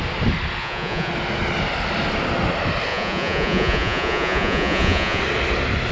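DJI Air 2S quadcopter's propellers whirring as it comes down to land on return-to-home, with gusty wind rumbling on the microphone.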